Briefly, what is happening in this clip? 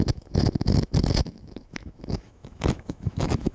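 Snow crunching and scraping right against a cat's collar-mounted GoPro as the cat pushes its head down into the snow.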